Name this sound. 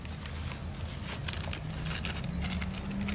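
splice tray handling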